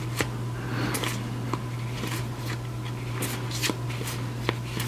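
Stiff game cards being flipped and slid from one hand to the other, a scattering of faint soft clicks and rustles about every half second, over a low steady hum.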